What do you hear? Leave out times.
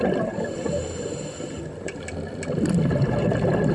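Scuba diver breathing through a regulator underwater: a short hiss on each inhale.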